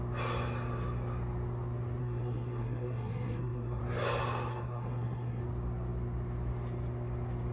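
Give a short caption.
A man breathing hard while recovering between push-up sets.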